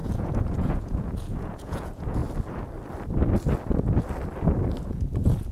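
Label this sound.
footsteps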